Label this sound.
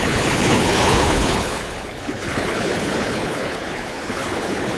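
ocean waves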